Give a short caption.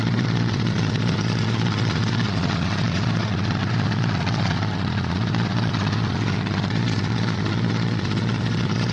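HO4S helicopter in flight, its piston engine and rotor running with a steady, deep hum that holds level throughout.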